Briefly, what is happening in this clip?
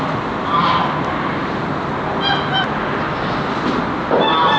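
Domestic white geese honking: a series of short calls.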